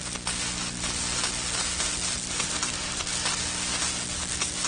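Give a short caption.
Steady crackling static with a low electrical hum underneath, unchanging throughout.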